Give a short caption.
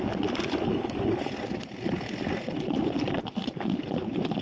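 Mountain bike ridden over a dirt singletrack, heard through an on-board action camera: steady wind rush over the microphone with frequent rattles and knocks as the bike bounces over the rough trail.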